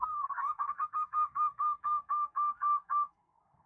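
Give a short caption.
Zebra dove (perkutut) singing loudly.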